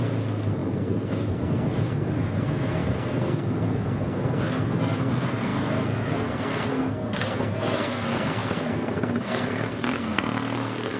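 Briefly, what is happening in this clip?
Motor vehicle engines running and being revved, the pitch rising and falling several times, over a background of voices.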